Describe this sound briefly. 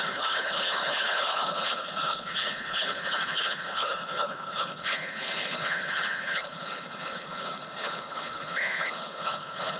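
Midland ER-210 emergency radio's speaker playing an AM broadcast through heavy static: hiss and crackle with a steady whistle, broken by several short bursts of tones, the opening of a weekly Emergency Alert System test.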